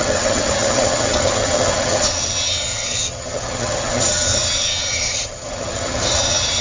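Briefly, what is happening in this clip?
Bench grinder motor running with a steady hum while a steel block plane blade is drawn across the grinding wheel in single passes.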